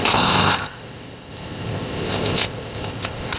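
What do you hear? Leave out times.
Sharp clicks and handling noises around a SuperTigre G51 glow engine on its test stand.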